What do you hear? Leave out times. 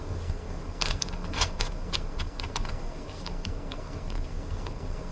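Plastic 5x5 speedcube being turned by hand.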